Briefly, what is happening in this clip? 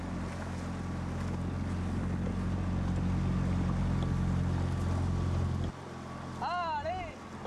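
Motorboat engine running steadily under wind and water noise.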